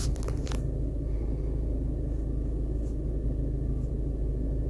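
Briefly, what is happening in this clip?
Car engine idling steadily, heard from inside the cabin.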